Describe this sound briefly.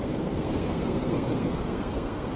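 Small Black Sea waves breaking and washing up a sandy beach.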